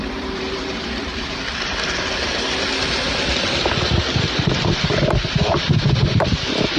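N-scale model train rolling along the track with a steady whir, a faint hum under it. As the coaches pass close by in the second half, it gets louder, with a quick run of sharp clicks from the wheels over rail joints.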